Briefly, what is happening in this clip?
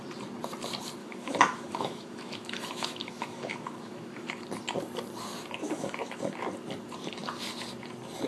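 A pug biting and chewing watermelon: irregular crunches and smacking clicks.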